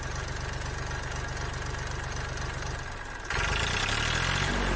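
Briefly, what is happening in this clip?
Tractor engine running with a steady low chug.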